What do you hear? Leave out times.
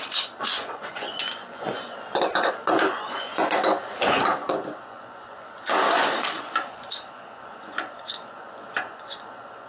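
Pistol shots.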